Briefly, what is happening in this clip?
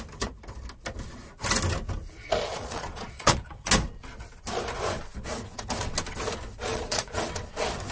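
Wire snake (fish tape) being pushed by hand through electrical conduit.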